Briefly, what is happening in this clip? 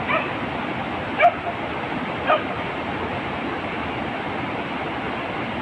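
Hunting beagle barking in short, high yelps: about seven scattered barks, several in quick pairs, over a steady rushing background noise.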